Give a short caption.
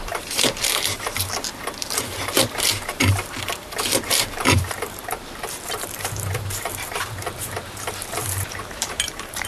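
A small dog eating from a steel bowl.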